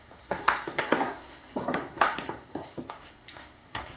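Dishes and utensils knocking and clinking in a kitchen: a quick run of sharp clatters, some ringing briefly.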